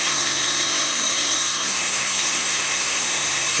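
Electric power drill running steadily as a 7/64-inch twist bit slowly reams a pilot hole into a plastic spray-paint cap. The motor whine steps up in pitch just after the start and sags about two seconds in.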